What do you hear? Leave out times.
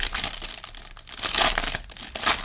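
Thin clear plastic packaging bag crinkling and rustling in irregular bursts as fingers open it and pull it off a packet of printed cards.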